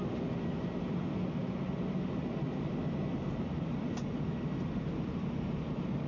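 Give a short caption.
Airliner's jet engines heard from inside the passenger cabin: a steady rumble.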